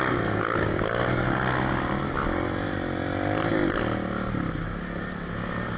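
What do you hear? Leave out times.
Trail dirt bike engine running at changing revs as it rides a rough dirt track.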